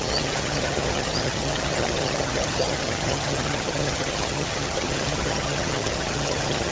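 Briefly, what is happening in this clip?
A steady rushing noise like running water.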